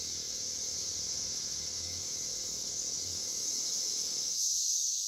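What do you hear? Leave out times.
Chorus of periodical cicadas.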